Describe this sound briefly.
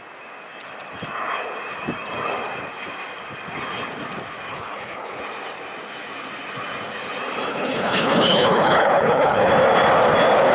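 Avro Vulcan XH558's four Olympus turbojets in a low, close flypast.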